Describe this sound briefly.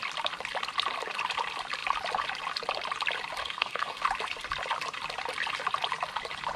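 Shallow stream trickling and babbling steadily over rocks.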